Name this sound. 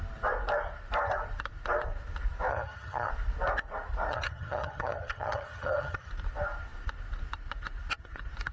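dog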